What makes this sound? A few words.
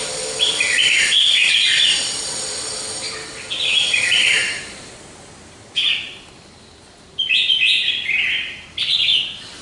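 bulbul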